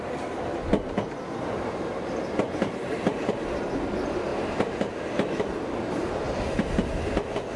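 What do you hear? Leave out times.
Hokuriku Shinkansen train rolling past the platform at low speed. Its steady rumble is broken by sharp wheel clicks over rail joints, coming at uneven intervals.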